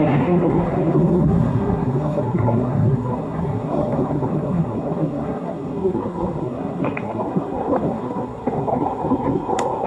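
Flowing stream heard as if from underwater: a muffled, steady low rush of water with soft gurgles and small bubble pops. There are a few faint clicks near the end.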